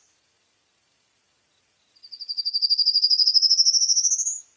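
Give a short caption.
High-pitched animal calls.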